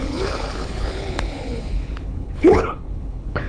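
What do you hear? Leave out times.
A boy making deliberately gross throat noises.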